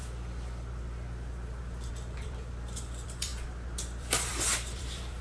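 Cardboard case of trading-card boxes being opened by hand: faint scraping and handling noises, then a short, loud scrape or rip of cardboard about four seconds in.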